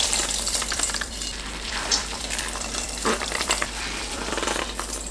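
Tofu being wrung out in a cloth bag by gloved hands, water trickling and dripping into a stainless steel bowl with wet squishing, in uneven pulses.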